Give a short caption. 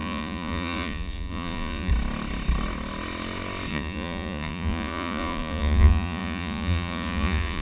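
Dirt bike engine running on and off the throttle as the bike rides down a rough trail, with irregular low thumps and rattles throughout.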